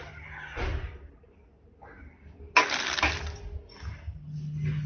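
Drink cans and a supermarket shopping trolley being handled, with one loud clatter about three seconds in. A steady low hum sets in near the end.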